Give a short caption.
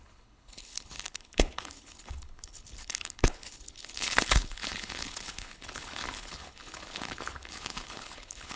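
Hands crushing dyed Chalklate gym chalk blocks: a continuous crunching and crumbling of chalk and powder, with several sharp snaps.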